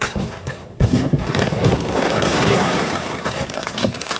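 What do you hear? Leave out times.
Plastic LEGO parts bags crinkling and rustling as a hand rummages among them inside a cardboard box, with a few light knocks.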